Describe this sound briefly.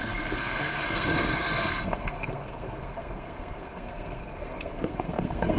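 Scuba diver breathing through a regulator underwater.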